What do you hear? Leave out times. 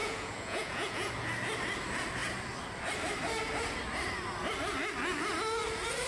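Radio-controlled nitro touring cars, a Serpent 748 WC among them, lapping a track: their small high-revving engines climb and drop in pitch over and over as they accelerate down the straights and lift off for the corners.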